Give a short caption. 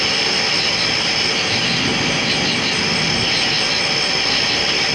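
Night insects such as crickets chirping and trilling steadily in several layered high-pitched tones, some with a fast even pulse.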